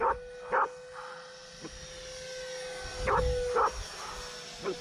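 Arrows Viper 50mm electric ducted-fan RC jet flying past with a steady, thin whine. A dog barks about six times in short calls, the two loudest a little past three seconds in.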